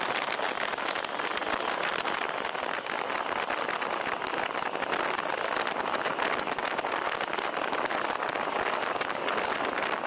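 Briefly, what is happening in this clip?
Steady rushing road and wind noise from a moving vehicle.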